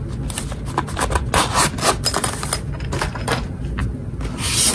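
Handling noise from lock-pick cases: scattered light clicks and taps, with two short rustling slides, about one and a half seconds in and near the end, as a zippered fabric pick case is lifted away and another case is brought onto a cloth mat.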